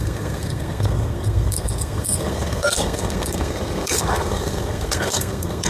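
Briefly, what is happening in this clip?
Metal spatula scraping and clacking irregularly against an aluminium kadai as food is stirred, with frying sizzle underneath.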